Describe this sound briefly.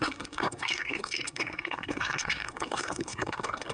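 Hex key working screws into an aluminium housing: a run of small, irregular metallic clicks and clinks.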